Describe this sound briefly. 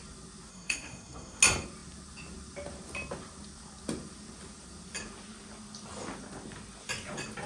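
Light clinks and taps of spoons and ceramic dishes at a dining table, irregular and scattered.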